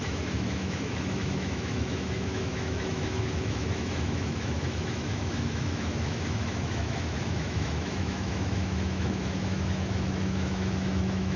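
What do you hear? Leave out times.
Raisin-processing machinery running.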